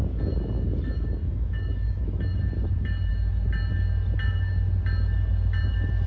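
MBTA commuter rail diesel locomotive approaching with its bell ringing about one and a half strokes a second, the bell growing louder as it nears, over the steady low rumble of the train.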